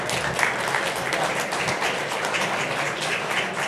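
A small audience applauding steadily, many scattered hand claps at once.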